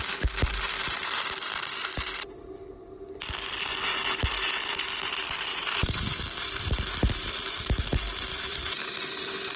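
Electric welding arc from a Bestarc MIG145 multi-process welder, crackling and sizzling with sharp spatter pops as a bead is laid. The arc breaks off about two seconds in, strikes again about a second later, and runs until near the end.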